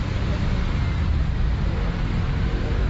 in the Park, Very hot weather, Traffic noise
22 June 2015, ~15:00